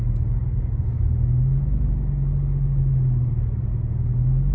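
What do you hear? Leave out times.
Car engine and tyre noise on a snow-covered road, heard from inside the cabin: a steady low rumble, with the engine note rising and falling several times as the car speeds up and eases off.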